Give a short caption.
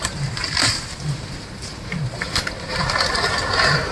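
African bush elephant browsing in a tree: twigs and branches snapping in scattered sharp cracks.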